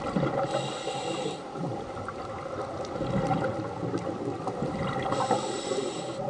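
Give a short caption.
Scuba breathing through a regulator heard underwater.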